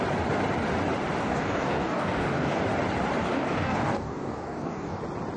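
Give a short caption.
A mountain river rushing steadily over rocks, as a loud, even noise.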